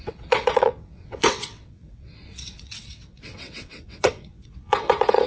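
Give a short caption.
Wooden whack-a-mole cat toy clacking: the pop-up mole and wooden push-sticks knock in the box as a cat swats at it. Sharp wooden knocks come singly and in quick runs of two to four, at irregular gaps.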